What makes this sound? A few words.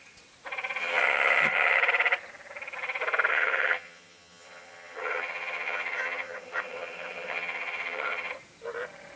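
tree frog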